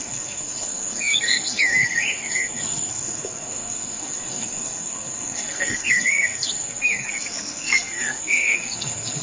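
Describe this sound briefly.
A steady high-pitched drone of insects, with birds chirping in short scattered bursts and a few lower, falling calls in the later part. Under them there is an even rush of flowing river water.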